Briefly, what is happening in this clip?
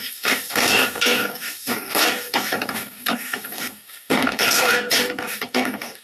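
Metal spoon scraping and clinking against a stainless steel pan while fried onions and spices are stirred and roasted, in irregular strokes with a faint metallic ring and a couple of brief pauses.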